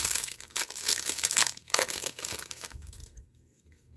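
Foil wrapper of a Yu-Gi-Oh! Speed Duel booster pack crinkling as it is torn open by hand, a rapid run of crackles that stops about three and a half seconds in.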